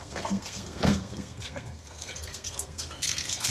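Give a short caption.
Plastic packing wrap being pulled off a box and crumpled by hand: irregular crinkling and rustling with a few sharp knocks.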